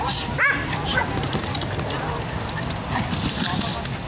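A dog barks once, loud and short, about half a second in.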